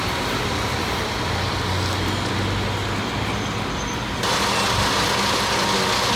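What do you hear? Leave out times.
Bus engine running with a steady low rumble.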